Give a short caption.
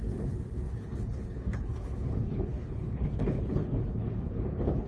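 Cabin noise inside a JR East E257-500 series limited express running at speed: a steady low rumble of wheels on rail with scattered clicks, and brief higher scraping sounds now and then.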